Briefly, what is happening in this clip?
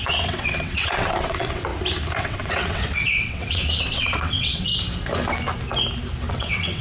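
Chicks and ducklings peeping continually in short high calls while they feed, with scattered light taps of beaks pecking crumbled feed on a plastic tray.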